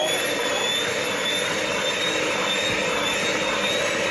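Electric hand mixer switched on right at the start and running steadily in a bowl of flour and seeds, a steady motor noise with a high whine.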